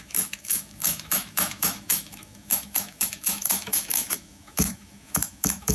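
Quick, light clicks and taps of fingertips and fingernails on an iPhone 13's glass screen and body, about three a second, with two heavier knocks near the end as the phone is handled on the table.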